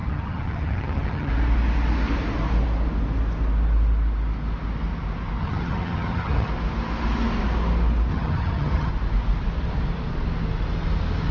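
Road traffic: cars passing close by, heard as two swells of engine and tyre noise that rise and fade, one about one and a half seconds in and another around six and a half to seven and a half seconds in, over a steady low rumble.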